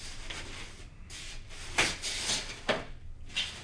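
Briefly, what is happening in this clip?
Hands rummaging in a cardboard box, foam model-aircraft parts and their packaging rubbing and rustling against the cardboard.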